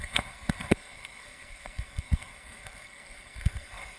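Water and hands knocking against a GoPro camera's waterproof housing in a churning water-park pool: a series of irregular dull thumps over a steady rush of water, the loudest near the end.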